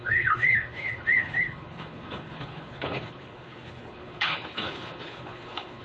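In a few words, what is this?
whistling and clatter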